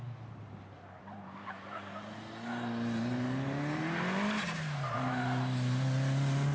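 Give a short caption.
Race-prepared sports cars accelerating hard on a circuit.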